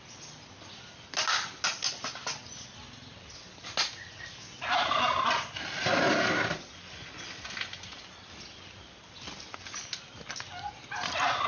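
A shovel working soil around the base of a metal-drum kiln for coconut-shell charcoal: a quick run of sharp clinks about one and a half seconds in, then two rough scraping scoops of about a second each, about four and a half seconds in and near the end.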